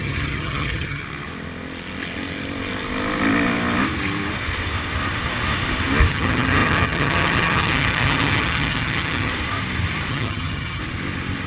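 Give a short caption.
Motocross bike engine heard close up from on board, revving up and falling back again and again as the rider shifts through the gears around the track.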